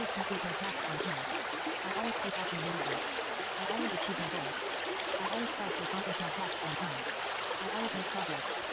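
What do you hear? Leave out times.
Steady rushing noise of flowing water, with a faint, low voice murmuring continuously beneath it: the quiet, masked affirmations of a subliminal audio track.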